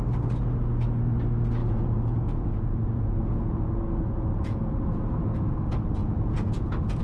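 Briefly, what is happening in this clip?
Nissan S13's turbocharged SR20DET four-cylinder engine running under way, heard from inside the cabin. Its pitch sinks slowly.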